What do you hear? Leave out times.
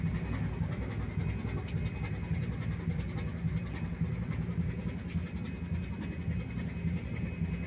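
A ship's engine running steadily: a deep, even drone with a faint high whine over it.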